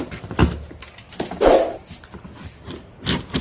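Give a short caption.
Scissors cutting the plastic strapping bands on a cardboard carton, with a string of sharp clicks, snaps and handling knocks.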